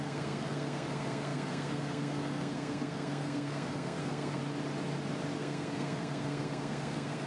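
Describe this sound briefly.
Steady roar and hum of a glassblowing studio's burners and blowers, such as the glory hole used to reheat the glass.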